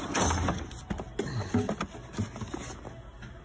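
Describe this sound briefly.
Metal drawers of a Snap-on tool chest being slid shut and open.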